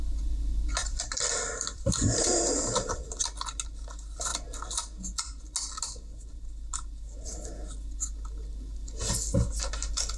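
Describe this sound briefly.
Small scraping and clicking handling sounds: multimeter test probes being set and scratched against a headphone's circuit-board pads while the plastic earcup and its parts are shifted.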